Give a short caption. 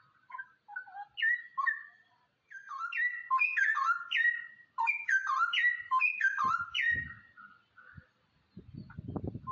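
Straw-headed bulbul (cucak rowo) singing in four bursts of quick up-and-down whistled notes, with short pauses between them.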